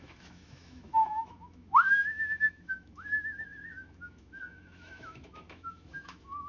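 A person whistling a short tune: one note, then a quick upward swoop to a high held note, followed by a string of shorter notes stepping down in pitch and ending on a wavering lower note. A few faint clicks lie underneath.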